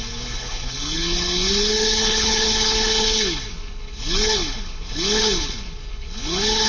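Small brushless RC airplane motor spun up on the bench by transmitter throttle: its whine climbs in steps to a steady pitch, falls away, rises and falls twice in quick blips, then climbs and holds again.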